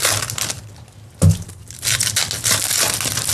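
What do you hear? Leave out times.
Foil wrappers of Topps Chrome baseball card packs being torn open and crinkled by hand, in a string of short rustling bursts.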